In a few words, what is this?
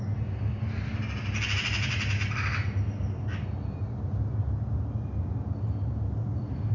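crow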